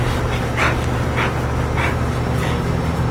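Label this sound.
dog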